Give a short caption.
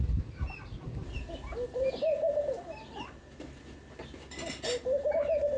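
Small birds chirping.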